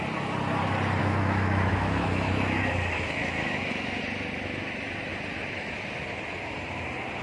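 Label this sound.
vehicle engine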